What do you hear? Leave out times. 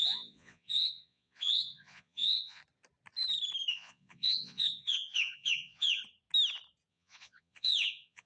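Grey francolin calling: high whistled notes that run into a quick trill.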